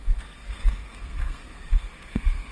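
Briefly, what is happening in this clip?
Footsteps as the plane is carried.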